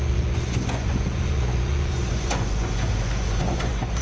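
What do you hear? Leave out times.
Rear-loading garbage truck's engine idling steadily with a low hum, while bins and boxes knock and clatter as they are emptied into the rear hopper.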